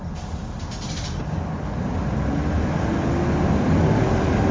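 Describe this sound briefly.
2006 Hyundai Aero City 540 city bus diesel engine pulling under load.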